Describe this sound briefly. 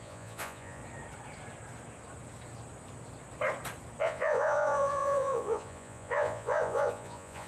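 Animal calls: faint short chirps repeat for most of the time.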